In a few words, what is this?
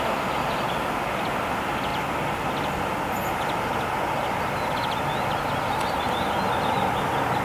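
train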